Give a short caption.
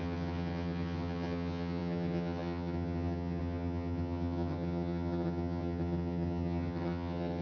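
Steady, loud low rumble of a running vehicle, engine drone and road noise without a break.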